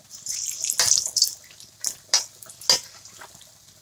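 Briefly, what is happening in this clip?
Urad and moong dal fritters deep-frying in oil in a kadai.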